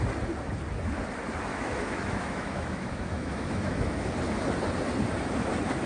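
Sea waves washing against the concrete tetrapods of a breakwater, a steady rushing surf, with wind rumbling on the microphone.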